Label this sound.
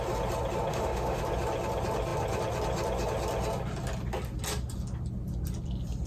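sewing machine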